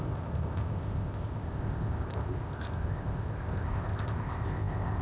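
Light scattered ticks and scratches of a fine-tip ink pen on paper as a drawing is traced, heard as a handful of short clicks over a steady low outdoor rumble.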